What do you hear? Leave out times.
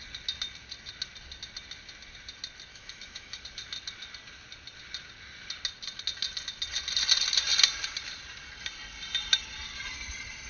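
1961 Hall T-bar ski lift running with a steady, rapid mechanical ticking and rattle.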